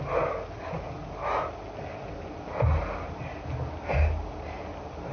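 A woman breathing hard through kettlebell cleans and rear lunges, forcing out about five short huffs roughly a second apart. Two dull thuds of feet landing on an exercise mat come about three and four seconds in; the first is the loudest sound.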